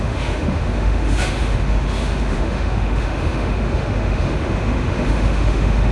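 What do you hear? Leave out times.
A departing InterCity 125 train: the coaches run past with a steady rumble.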